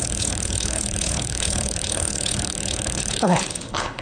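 Steady hiss with a faint low hum, a constant background noise that cuts out suddenly near the end. A woman says "okay" just before it stops.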